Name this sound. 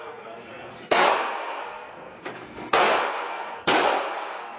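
gunshot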